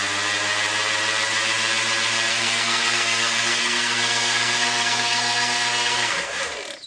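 Electric sander motor running at full speed with a steady whine that rises slightly as it spins up, then winds down and stops near the end when switched off.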